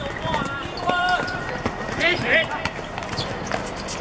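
Players on a football pitch shouting short calls to each other during play, with scattered sharp knocks from the ball being kicked and from running feet.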